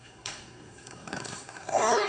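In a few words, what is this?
baby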